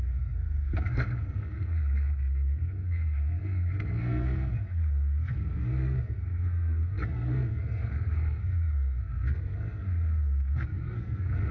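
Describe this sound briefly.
Polaris RZR XP Turbo side-by-side's turbocharged twin-cylinder engine, heard from inside the cab, revving up and falling off again and again as it accelerates and lifts around a dirt track, with a few sharp knocks from the chassis in between.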